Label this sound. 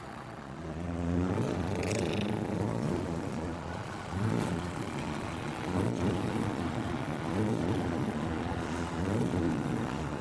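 truck engine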